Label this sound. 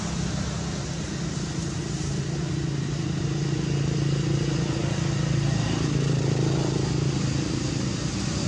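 engine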